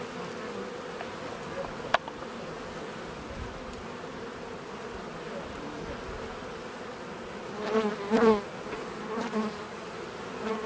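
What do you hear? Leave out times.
Honeybees buzzing at the hive entrances: a steady hum of a busy colony flying in and out.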